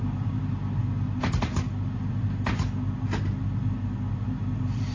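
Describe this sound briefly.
Pneumatic upholstery staple gun firing, sharp clacks in small groups of one to three, as fabric is stapled onto a sofa frame. A steady low hum runs underneath.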